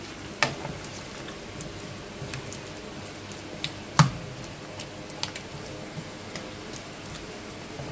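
Wooden spoon stirring chunks of chicken and potato in a pan of simmering curry, wet squishing over a faint steady simmer, with scattered clicks of the spoon against the pan; the loudest knock comes about four seconds in.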